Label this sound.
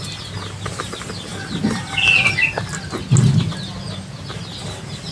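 animal calls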